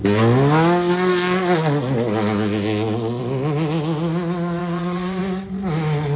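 Off-road race vehicle's engine running hard at high revs with a wavering pitch. The pitch drops once about two seconds in, then holds steady until a short break near the end.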